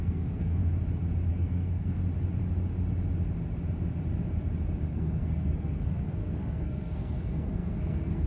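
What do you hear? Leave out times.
Steady low road and engine rumble of a moving car, heard from inside the cabin.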